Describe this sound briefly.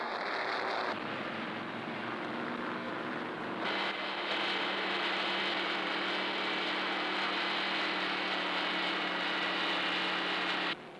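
Massed V8 engines of a field of 1959 NASCAR stock cars at full throttle as the race gets under way from the green flag, a dense, continuous engine noise.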